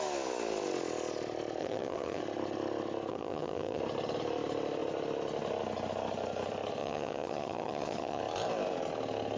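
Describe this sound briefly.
Two-stroke chainsaw cutting through a coconut palm trunk.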